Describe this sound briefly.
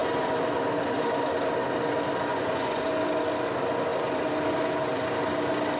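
Monarch 10EE metal lathe running with a steady whine while a knurling tool presses into the rim of a spinning cast aluminium knob.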